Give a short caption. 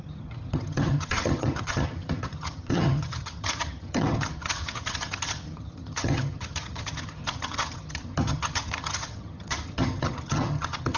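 MoYu WeiLong WR M 2021 speedcube being turned fast one-handed.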